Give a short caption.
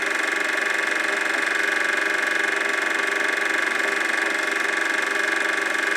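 Super 8 film projector running: a steady mechanical whirr with several constant pitched hums.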